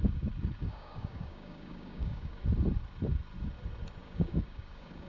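Wind buffeting the microphone in irregular low gusts.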